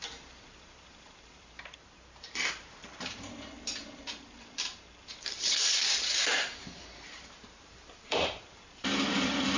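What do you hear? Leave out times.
Workshop handling noise: steel framework, clamps and tools being moved and set, in irregular short bursts of scraping and clattering with sharp clicks.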